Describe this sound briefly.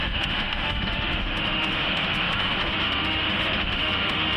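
Tractor engine running steadily under load while it drives a 3-metre power harrow working through tilled soil.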